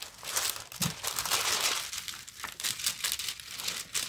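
Clear plastic protective film over a diamond painting canvas crinkling and rustling in irregular bursts as hands flatten and smooth it.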